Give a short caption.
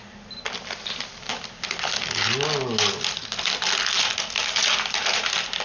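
Gift wrapping paper crinkling and tearing as a present is unwrapped by hand.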